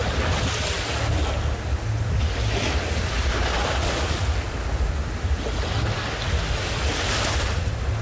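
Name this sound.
sea waves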